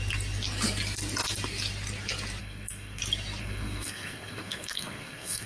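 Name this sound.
clicks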